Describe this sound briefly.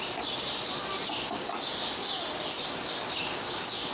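Small birds chirping over outdoor ambience.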